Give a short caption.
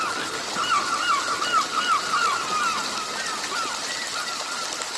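Shallow stream rushing steadily over a low line of rocks in a small cascade.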